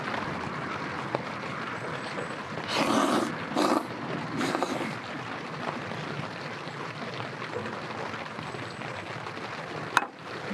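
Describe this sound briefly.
Steady light rain falling, an even patter.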